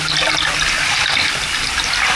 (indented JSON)
{
  "title": "Molėtai, Lithuania, lake Bebrusai, abandoned pontoon",
  "date": "2012-06-30 17:20:00",
  "description": "contact microphone on abandoned metallic pontoon",
  "latitude": "55.20",
  "longitude": "25.47",
  "timezone": "Europe/Vilnius"
}